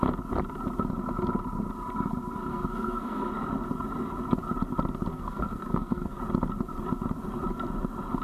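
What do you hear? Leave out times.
Steady running noise of a vehicle descending a rough gravel track, with a constant hum and frequent small knocks and rattles from the bumpy surface.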